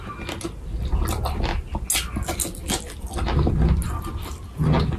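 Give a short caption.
Close-up chewing and crunching of food eaten by hand, fried tilapia and boiled vegetables with rice: wet mouth sounds with many sharp little crunches.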